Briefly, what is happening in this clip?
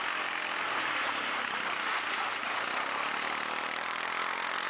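Quad bike (ATV) engine running under load on a muddy trail, its pitch rising and falling again and again as the throttle is opened and eased, over a steady rushing noise.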